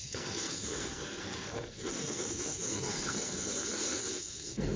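Backpacking gas stove screwed onto a Jetpower canister, burning with a steady high hiss. The hiss grows louder about two seconds in and stops abruptly near the end.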